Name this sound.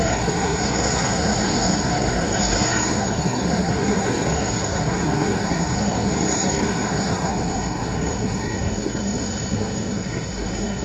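jet engine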